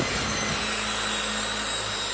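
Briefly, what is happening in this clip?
Self-loading concrete pan mixer's diesel engine running and working the hydraulics for the loading hopper.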